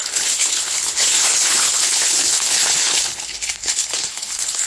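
Small plastic zip bags of diamond painting drills crinkling as they are handled and gathered up. It starts after a brief quiet, is loudest in the middle, and tapers off near the end.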